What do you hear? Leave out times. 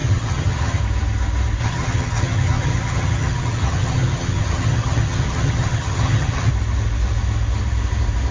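1969 Chevelle SS 396's big-block V8, running on Holley Terminator Stealth fuel injection, idling steadily with a low, even sound.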